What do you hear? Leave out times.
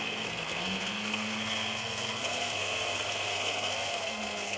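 Electric mixer grinder running with a wet load of soaked red chillies, garlic and ginger in water, grinding them to a chutney paste.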